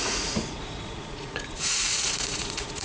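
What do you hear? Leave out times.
Soldering flux sizzling as a hot soldering iron tip is pressed onto a fluxed copper wire end.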